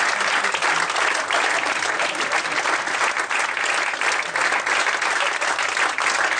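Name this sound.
audience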